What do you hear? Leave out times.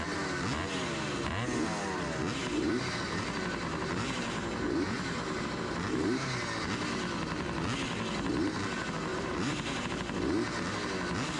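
Several vintage 250 cc motocross bikes running at the starting gate, their riders blipping the throttles so the engine notes keep rising and falling over one another.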